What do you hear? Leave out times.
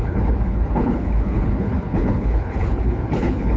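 Electric passenger train running at speed, heard from inside the carriage: a steady low rumble with the wheels clicking over rail joints again and again.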